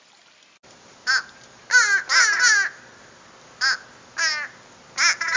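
Fish crow calling: about eight short caws, singly and in quick runs of two or three.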